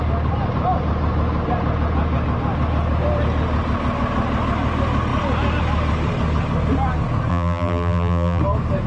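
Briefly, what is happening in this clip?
Engine of an old military-style safari truck idling with a steady low hum.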